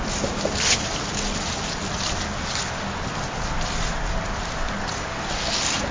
The Glebe, Ottawa, ON, Canada - Windy Walk by the Road
Recorded with an H5 portable microphone in a small park close to a busy roadway. It was an extremely windy day, so it wasn't optimal conditions for recording.